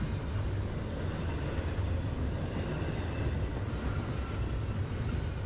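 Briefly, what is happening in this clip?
Double-stack intermodal container train rolling past close by: steady rumble and clatter of the well cars' wheels on the rails, with a few brief high-pitched wheel squeals.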